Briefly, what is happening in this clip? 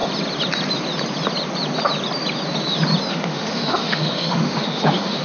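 Rural outdoor ambience under a storm sky: constant high chirping over a steady high-pitched hum.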